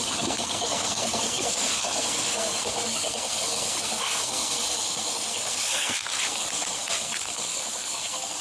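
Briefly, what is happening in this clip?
Steam hissing steadily from a narrow-gauge steam locomotive, heard from its footplate.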